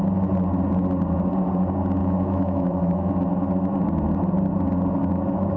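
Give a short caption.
Blade 350 QX3 quadcopter's motors and propellers running, a steady loud buzz as heard from its onboard camera.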